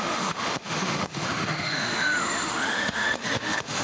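Aerial fireworks shells bursting, about five sharp bangs at irregular intervals, over steady background noise.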